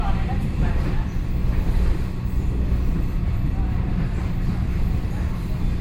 Toucheng Township, Yilan County - Local Train
from Daxi Station to Dali Station, Binaural recordings, Zoom H4n+ Soundman OKM II